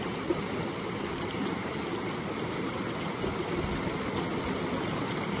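Shallow mountain stream flowing steadily over rock bedrock around a wader's bare feet.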